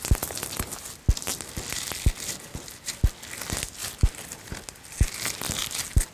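Glossy slime mixed with crunchy sprinkle beads being squeezed and stretched by hand: a sticky, crackling rustle, with a sharp click about once a second.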